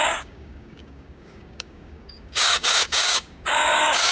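Battery-powered mini chainsaws running with no load, the chain whirring around the bar in trigger pulls: a half-second burst at the start, three quick blips about two and a half seconds in, then a longer run near the end.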